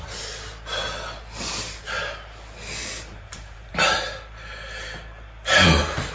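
A man breathing hard and gasping in repeated heavy breaths, with a louder gasp near the end. He is out of breath from riding his bicycle, which he puts down to exercise-induced asthma.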